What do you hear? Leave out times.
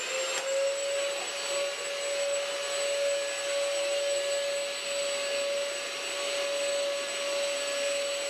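Cordless stick vacuum cleaner switched on.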